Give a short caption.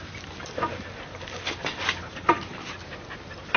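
A dog panting, with scattered short clicks and scuffs.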